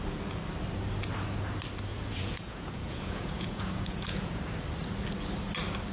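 Electric bike kit's handlebar push-button switch unit (cruise, reverse and regen brake buttons) clicking as its buttons are pressed: about five sharp clicks, over a steady low hum.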